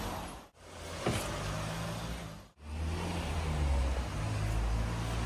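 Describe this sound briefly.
An engine running under a steady rushing hiss, in about five short clips cut together with abrupt breaks between them.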